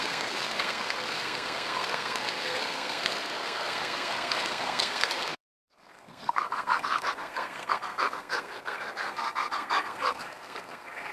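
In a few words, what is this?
dog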